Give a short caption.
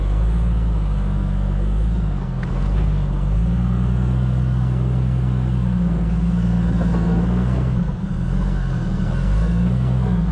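A 4x4's engine running low and steady as it crawls up a rocky dirt trail, with a few short knocks and clatter along the way.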